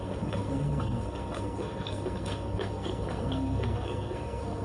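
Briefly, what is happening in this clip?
Metal spoon clinking and scraping against a ceramic soup bowl in scattered light clicks while soup is scooped up, with quiet chewing between mouthfuls.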